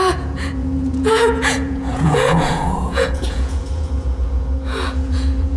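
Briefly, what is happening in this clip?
A young woman gasping in fright: a series of short, voiced gasps and breaths.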